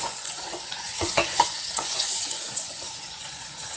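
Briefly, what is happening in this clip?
A spatula stirs thick yam masala in a granite-coated non-stick wok, and the masala sizzles steadily. Scattered scrapes and sharper knocks of the spatula against the pan cut through.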